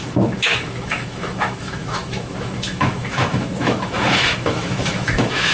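Knife slicing a tomato on a plastic cutting board: a string of light clicks, about one every half second. In the second half there are softer brushing scrapes as the board is shifted on the table.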